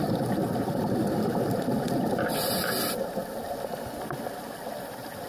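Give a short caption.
Scuba diver's breathing heard underwater through the camera housing.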